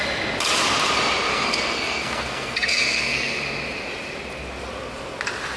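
Badminton rally: a racket strikes the shuttlecock three times, sharp cracks about two seconds apart, over the steady noise of a large sports hall.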